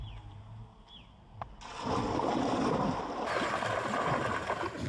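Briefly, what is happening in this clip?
Birds chirping faintly.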